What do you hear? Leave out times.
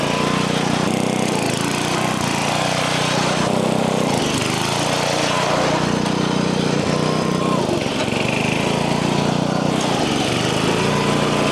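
Old riding lawn mower's small gasoline engine running with a rough, rattly note, revving up and down as it is driven.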